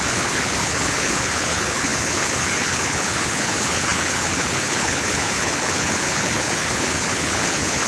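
Steady rush of fast-flowing floodwater, the flood still rising and getting stronger.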